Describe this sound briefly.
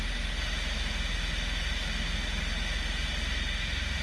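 Bellanca Decathlon's 150 hp Lycoming engine and constant-speed propeller running steadily in flight, heard from outside on the wing strut with airflow rushing past.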